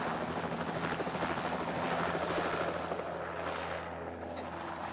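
A loud, steady engine drone with a rapid, even pulsing beat over a low hum; the higher part of the sound thins out a little past the middle.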